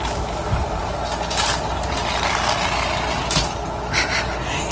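Steady low room hum and hiss, with a few faint brief rustles and one sharp click about three and a half seconds in.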